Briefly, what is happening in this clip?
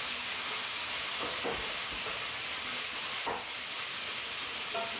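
Minced meat frying in oil in a pan on high heat: a steady sizzle.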